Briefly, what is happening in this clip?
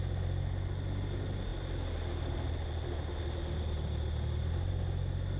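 Engine of a slow-moving farm vehicle running steadily, its low note dropping and rising several times with the throttle.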